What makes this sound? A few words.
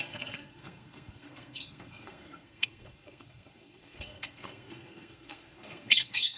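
lovebird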